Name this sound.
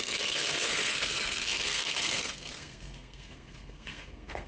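plastic bag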